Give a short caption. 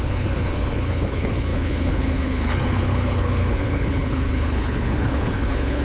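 Adventure motorcycle's engine running steadily while riding a dirt track, its pitch drifting gently up and down with the throttle under a steady rushing noise.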